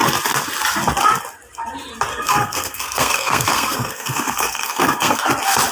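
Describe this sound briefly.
Scissors snipping through plastic bubble wrap around a cardboard box, the wrap crinkling and crackling as it is cut and handled, in a run of irregular sharp snips.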